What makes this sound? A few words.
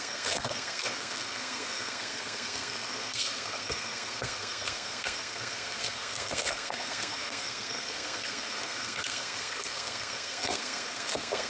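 knocking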